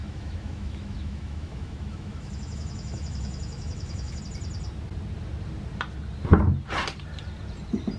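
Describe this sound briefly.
Steady low hum.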